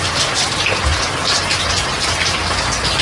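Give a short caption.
Steady rain falling on a wet walkway, many small drops splashing into shallow puddles.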